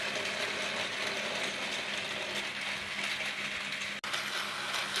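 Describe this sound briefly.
Battery-powered Tomy toy trains running on plastic track: a steady whir from the small geared motors with a rattling clatter of wheels on the track.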